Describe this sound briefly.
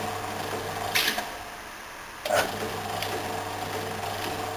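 Home-made power hacksaw running, driven by a small electric motor through a worm-drive gearbox from a British Thompson-Houston washing machine. It gives a steady mechanical hum.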